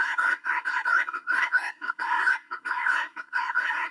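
Helmeted guineafowl calling: an unbroken run of short, harsh, clipped calls at about three or four a second.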